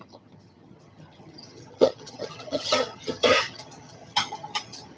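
Metal tongs clinking and scraping against a skillet as sliced shiitake mushrooms are moved in the hot pan: a cluster of irregular clinks and scrapes from about two seconds in, and a few more near the end.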